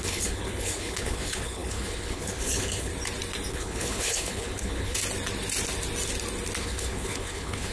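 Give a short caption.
Irregular light, sharp clicks and taps of common mynas' beaks pecking at a hand-held plastic object, over a steady low hum.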